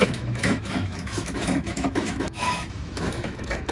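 Hydraulic floor jack being pumped by its handle to raise a car: a run of irregular clicks, knocks and scraping rubs with the strokes.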